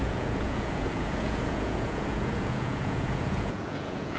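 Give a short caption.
Street traffic noise.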